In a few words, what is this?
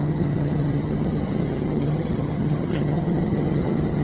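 boat engine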